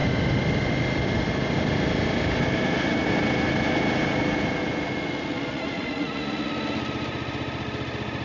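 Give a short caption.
Suzuki V-Strom motorcycle engine running on the move.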